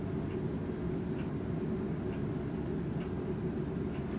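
A clock ticking faintly, about once a second, over a steady low hum of room noise.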